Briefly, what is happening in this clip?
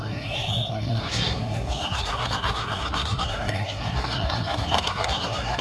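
Several birds chirping and calling at dawn over a marshy lake, short calls overlapping throughout.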